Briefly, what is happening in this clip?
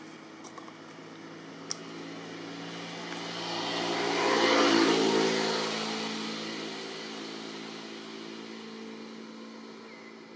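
A motor vehicle passing by.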